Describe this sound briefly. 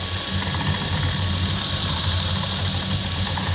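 LEGO Technic oscillating fan running: its small electric motor and gear train whir steadily.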